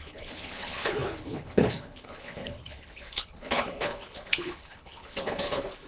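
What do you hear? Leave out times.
Wet eating sounds: lip smacks and chewing of rice and chicken curry eaten by hand, with fingers squelching through the food on a steel plate.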